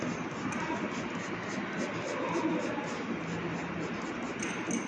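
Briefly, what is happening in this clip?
Coloured pencil shading on paper: a continuous scratchy scribbling of quick back-and-forth strokes.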